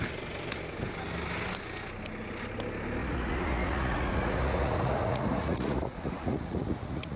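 A single-deck bus's engine running as it moves off from the stop right beside the listener and heads away, a low drone with road noise that builds to its loudest about three to five seconds in. A few sharp clicks come through.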